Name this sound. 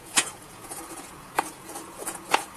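knife chopping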